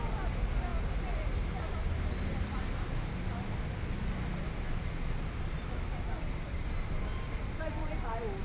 Songjiang Rd., Zhongshan Dist. - soundwalk
from Minquan E. Rd. to Minsheng E. Rd., Traffic Sound, Various shops voices, Construction site sounds, Binaural recordings, Zoom H4n + Soundman OKM II